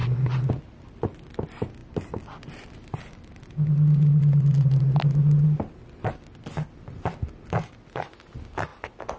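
A domestic cat growling low while it bites and holds a feather wand toy: one growl ending about half a second in and a louder one from about three and a half to five and a half seconds in, with scattered clicks and rustles of teeth and claws on the feathers and carpet in between.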